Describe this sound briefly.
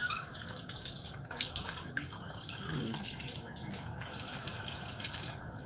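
Steady rain falling on wet pavement: a constant hiss dotted with many small drips and splashes.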